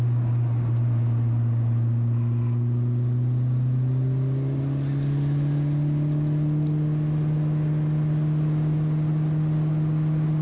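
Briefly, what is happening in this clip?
Turbocharged VW Golf Mk2's four-cylinder engine heard from inside the cabin while accelerating on track.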